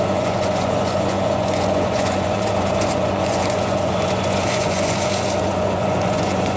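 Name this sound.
air pump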